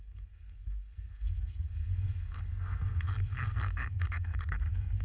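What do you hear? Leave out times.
Wind rumbling on the microphone while skiing downhill, with skis hissing and scraping over packed snow.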